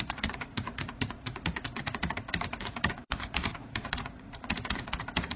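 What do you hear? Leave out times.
Typing on a computer keyboard.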